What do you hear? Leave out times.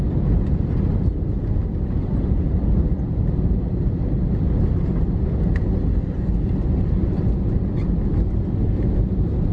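Cabin noise of an Airbus A321 touching down and rolling out on the runway with spoilers deployed: a loud, steady low rumble of the engines and wheels.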